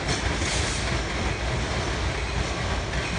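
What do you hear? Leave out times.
Freight train led by diesel-electric locomotives passing close by, growing louder as the engines draw level, with wheels clattering on the rails.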